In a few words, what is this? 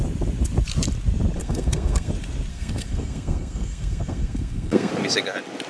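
wind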